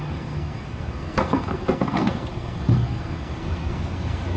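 A plastic picnic cooler's lid is fitted into place around a sous vide circulator: a few quick rattling knocks, then one louder thump about three seconds in as it settles shut. Under it runs the Anova circulator's low steady hum.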